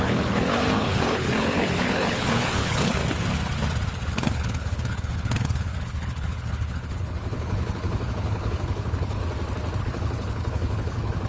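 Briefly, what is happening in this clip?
Several ATV engines idling with a steady low hum.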